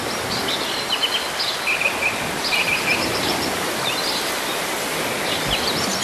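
Steady wash of surf on a beach, with small birds chirping in short bursts over it.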